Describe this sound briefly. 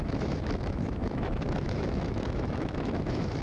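Strong mountain wind buffeting the camera's microphone: a loud, steady rumbling rush.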